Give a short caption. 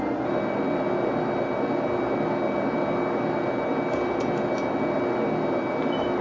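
Egojin J2 walking pad treadmill running, its motor and belt giving a steady hum with a whine.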